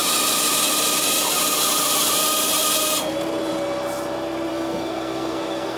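A Japa 395 firewood processor runs off a tractor's PTO power pack, giving a steady, loud machine hum from the engine and hydraulics. About three seconds in, the upper hiss drops away and the note steps slightly higher, then holds steady.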